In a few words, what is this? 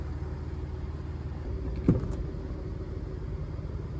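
diesel engine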